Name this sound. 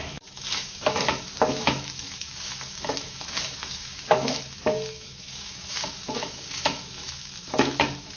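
stirring pan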